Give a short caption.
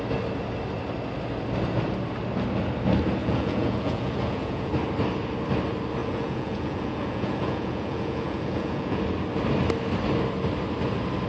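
Steady drone of a semi-truck's engine and tyres at highway speed, heard inside the cab.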